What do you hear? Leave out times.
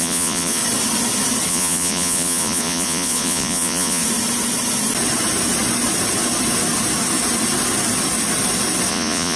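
Horizontal band sawmill running steadily, its blade sawing lengthwise through a large log: a continuous machine hum and whir.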